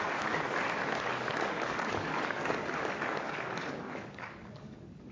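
Audience applauding, a dense patter of many hands clapping that starts at once and dies away about four seconds in.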